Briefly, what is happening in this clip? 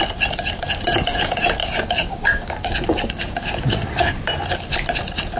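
Metal spoon beating a wet egg-yolk and mustard mixture in a glass bowl: quick, steady strokes with rapid clicks and light clinks of metal against glass.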